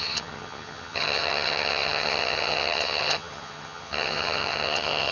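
Small hand-crank emergency radio's speaker putting out static hiss with a steady high whine, cutting out twice for under a second as the radio tunes between stations. A few faint clicks are mixed in.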